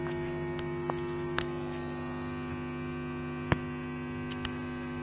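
Steady electrical hum from an electric guitar amplifier left on with nothing being played. A few faint clicks come over it, with a sharper one about three and a half seconds in.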